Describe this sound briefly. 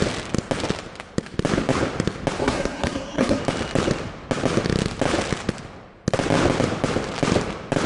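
Svea Fireworks aerial fireworks going off in rapid volleys: a dense string of sharp bangs and cracks from bursting shells. There are brief lulls a few times between volleys.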